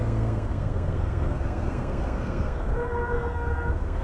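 KTM 390 Adventure's single-cylinder engine running steadily as the motorcycle pulls slowly onto the road. About three seconds in, a vehicle horn toots once for about a second.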